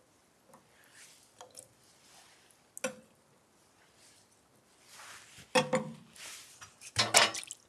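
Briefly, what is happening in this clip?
Irregular small drips and ticks.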